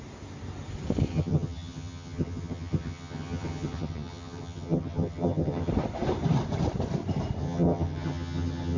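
InterCity 125 High Speed Train's Mark 3 coaches rolling slowly past, wheels clacking and knocking irregularly over rail joints and pointwork. Near the end a steady low diesel drone grows as the rear power car draws close.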